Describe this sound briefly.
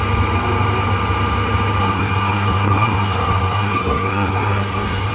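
XYZ ProTurn 1440 ELX CNC lathe running a peck-drilling cycle: the spindle and drives hum steadily with several constant whine tones. Coolant sprays onto the turning part.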